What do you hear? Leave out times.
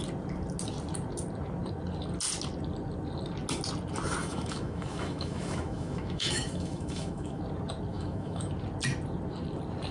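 A person chewing spaghetti close to the microphone.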